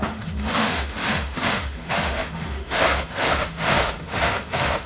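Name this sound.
broom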